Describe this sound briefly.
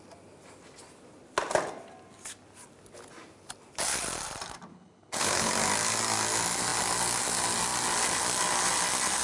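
Scattered clicks and clinks of a socket tool on steel bolts.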